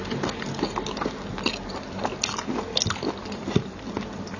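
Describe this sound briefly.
Close-miked chewing of raw shrimp with sauce and fish roe, heard as many irregular sharp clicks and crunches.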